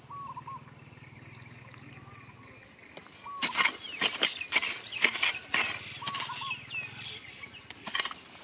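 A small metal hand hoe chopping and scraping into dry, stony soil, a quick run of sharp strikes and scrapes starting about three and a half seconds in. Before that only a faint low hum, with brief chirps now and then.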